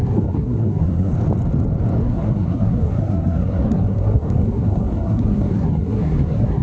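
Wind rushing over the microphone over the steady drone of a Vespa GTV 300 scooter's single-cylinder engine, ridden at an even speed.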